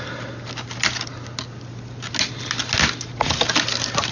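Small nippers snipping the rubber bands and ties that hold a doll in its packaging: four sharp snips at uneven intervals, with plastic packaging crinkling near the end as the doll is pulled loose.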